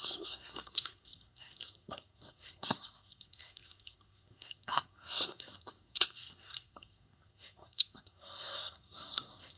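A person biting and chewing a lemon wedge close to the microphone: irregular mouth smacks and short sharp clicks.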